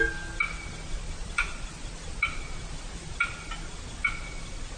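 Grandfather clock ticking, a soft, steady tick-tock about once a second. The ringing of a chime strike dies away in the first half-second.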